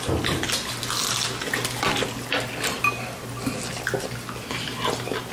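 Chewing and lip smacking on fried chicken wings, with scattered small clicks and taps of bones and fingers against the plate.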